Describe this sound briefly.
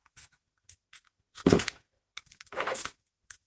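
A mailed package being handled and torn open: scattered rustling, crinkling and tearing of the wrapping.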